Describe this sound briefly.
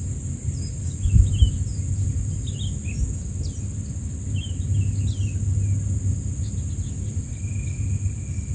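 Natural ambience: a steady high insect drone, with scattered short bird chirps over it. Underneath runs a low rumble with a few dull thumps.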